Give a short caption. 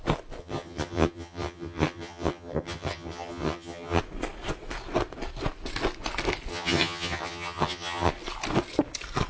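Refrozen shaved ice being bitten and chewed.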